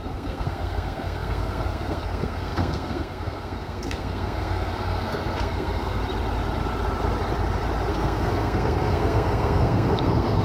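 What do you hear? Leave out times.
HAS-class diesel shunting locomotive's engine running as it rolls slowly past, growing louder as it nears, with a few sharp clicks.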